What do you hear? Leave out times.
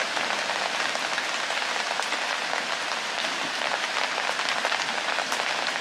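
Steady rain falling.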